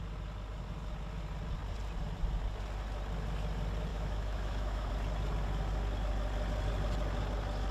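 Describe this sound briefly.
Range Rover L322's engine running at low speed as the SUV crawls over grass and leaves off-road, heard from outside the vehicle.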